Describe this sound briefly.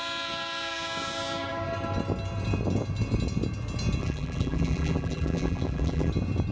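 Locomotive air horn of a Metra SW1 switcher sounding in a series of blasts: one long blast.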